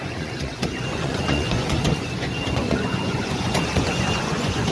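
Miniature steam railway train running along the track, heard from a carriage behind the locomotive: a steady low rumble with irregular clicks of wheels over the rails.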